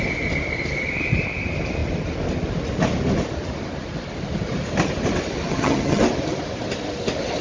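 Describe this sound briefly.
A ScotRail electric multiple unit rolls slowly over pointwork with a low rumble.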